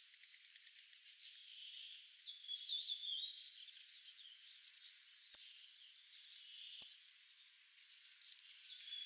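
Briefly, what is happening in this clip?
Hawfinches calling: a busy, unbroken run of short, sharp, high ticks and chirps, several close together at times.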